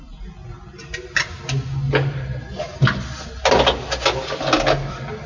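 Small objects being handled: a run of separate sharp clicks and knocks, most of them packed together in the second half.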